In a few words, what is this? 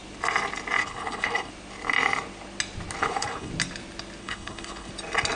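hermit crab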